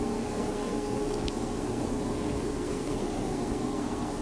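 A steady, low droning noise with a constant hum-like tone running through it, unchanging, with no distinct sounds standing out.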